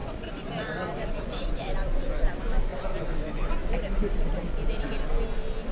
Perugia, Italy - restorants of corso vannucci
outdoor restorant with people eating and walking around, shops, turists.
22 May, 18:12